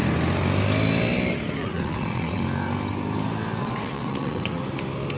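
Street traffic noise, with a motor vehicle's engine running close by.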